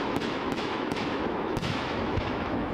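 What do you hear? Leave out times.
Aerial firework shells bursting in quick succession.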